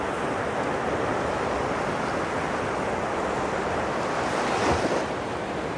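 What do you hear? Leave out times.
Small sea waves breaking and washing over the shallows.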